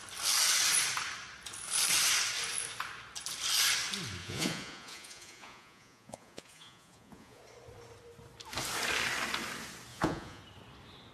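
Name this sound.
window shade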